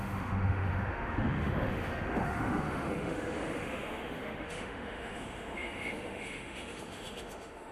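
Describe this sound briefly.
Road traffic on a city street: cars passing one after another, the noise swelling and fading as each goes by.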